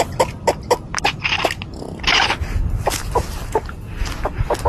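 Irregular close clicks and crunches, with two short scraping rustles, from a cat brushing its fur and paws against a phone lying in dry leaves and pine needles.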